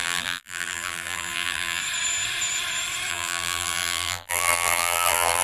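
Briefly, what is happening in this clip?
Mechanical whirring and grinding from toy construction vehicles.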